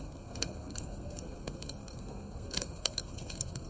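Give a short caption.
Wood fire crackling in a fireplace, with frequent sharp pops and snaps at irregular moments over a steady low rumble of wind.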